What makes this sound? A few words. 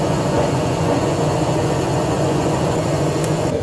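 frying eggs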